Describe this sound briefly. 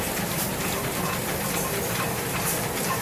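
Several antique stationary gas engines running together, a steady mechanical din broken by many sharp, irregular clicks and knocks.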